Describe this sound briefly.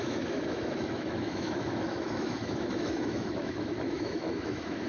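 Loaded coal train's cars rolling past on the rails: a steady rumble of wheels on track with some clickety-clack.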